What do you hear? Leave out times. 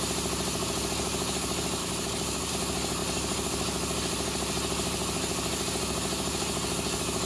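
Gihon portable electric air compressor, 2.2 kW, running steadily and loudly, at about 93 dB on a sound level meter held close to it.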